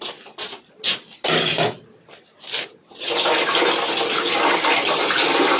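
Boiled jolpai (Ceylon olives) being mixed with salt and turmeric in a steel bowl: a few short knocks and clicks, then from about three seconds in a steady rushing rattle as the fruit is tossed against the steel.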